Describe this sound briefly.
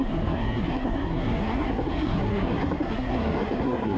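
Double-stack intermodal freight cars rolling past close by: steel wheels running on the rails make a steady, loud rolling noise that does not let up.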